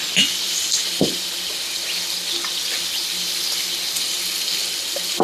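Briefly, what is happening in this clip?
Slices of beef tongue frying in hot fat in a wide steel pan.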